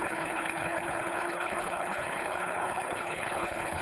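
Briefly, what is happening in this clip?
On-board sound of a Suzuki GSX-R750 sport bike's inline-four engine at high revs under a steady rush of wind.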